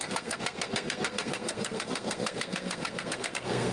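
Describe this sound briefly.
Electric arc welding on a car's sheet-metal rocker panel.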